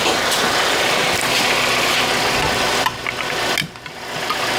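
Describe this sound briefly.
Car engine idling steadily, with a few light clicks.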